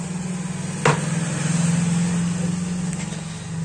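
A steady low hum with a fine flutter, with one sharp click about a second in.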